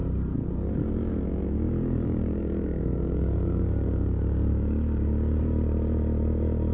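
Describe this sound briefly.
Motorcycle engine running at a steady speed over a rough dirt track, heard from the rider's seat.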